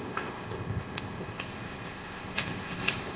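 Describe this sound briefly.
A corn tortilla frying in hot oil in a skillet: a steady sizzle with scattered sharp pops and clicks.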